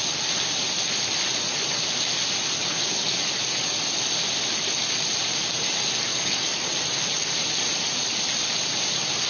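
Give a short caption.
Heavy rain pouring steadily, a dense, even hiss that holds the same level throughout.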